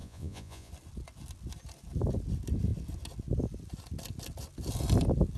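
Wind gusting on the microphone, with short scratchy clicks of a palette knife scraping ice and snow off a frozen painting panel. The gusts grow stronger about one and a half seconds in.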